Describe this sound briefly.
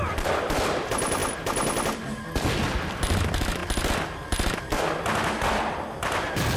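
Dense automatic gunfire: rapid bursts of machine-gun and submachine-gun fire mixed with single shots, going on without a break.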